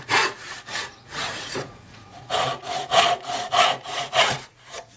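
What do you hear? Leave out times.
A run of quick hand-tool strokes on wood.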